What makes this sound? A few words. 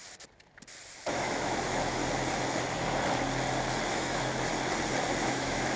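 spray gun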